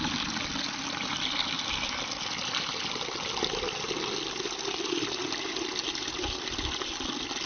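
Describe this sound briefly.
Water from a village standpipe spout pouring into a bucket.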